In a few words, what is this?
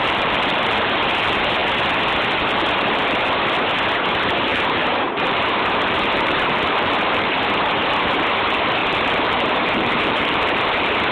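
firecrackers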